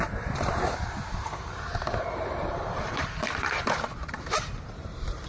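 Skateboard wheels rolling on concrete, then a quick run of sharp clacks about three seconds in as the board pops onto a concrete ledge and grinds it on the truck, with a final clack about a second later as it lands back on the ground.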